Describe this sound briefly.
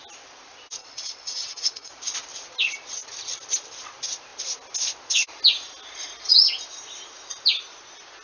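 Masking tape being pulled off the roll in short rasping strips, with small birds chirping.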